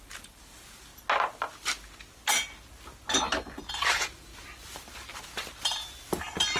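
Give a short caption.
Scattered metallic clinks, clicks and thunks of tools and parts as a spare tire is unbolted from its tailgate carrier and lifted off.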